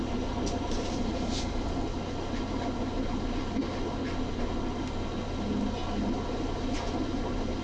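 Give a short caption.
Low steady background hiss and hum.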